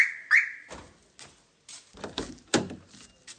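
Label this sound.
car door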